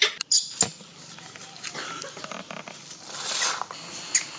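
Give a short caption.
Baby macaque giving short, high squeaks in quick runs while it is handled and massaged.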